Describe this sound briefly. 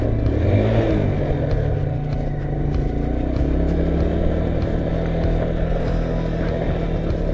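Motorcycle engine running as the bike rides along a gravel dirt road.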